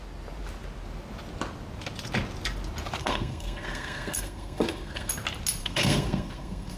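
Door and handling noises: a run of clicks, knocks and a light metal rattle, with the sharpest knocks about three, four and a half and six seconds in.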